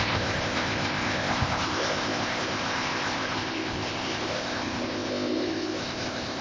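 Off-road trial truck's diesel engine running under load as the truck crawls over loose rock on a steep slope, its note shifting about four and a half seconds in.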